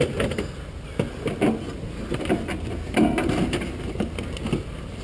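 Irregular clicks, knocks and rustling as wiring harness plugs are worked loose and pulled off a blower control board, with one sharper knock about three seconds in.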